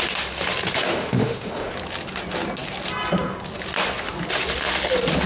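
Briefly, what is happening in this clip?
Plastic bubble wrap crinkling and rustling in irregular bursts as it is handled and slit open with a pocket knife.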